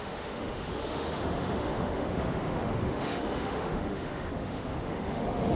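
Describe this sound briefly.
Ocean surf breaking and washing up the sand, with wind buffeting the microphone.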